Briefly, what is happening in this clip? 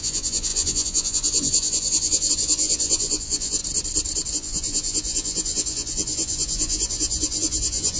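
Felt-tip marker scribbling back and forth on paper to colour in a shape.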